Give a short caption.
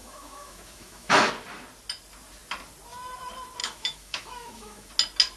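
Hand wrench working on the bolts of a Fiat 450 tractor's engine: scattered sharp metallic clicks and clinks.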